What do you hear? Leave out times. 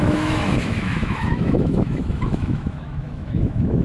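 A car sliding sideways on a wet race track, its engine revving up and down through the slide, with tyre noise.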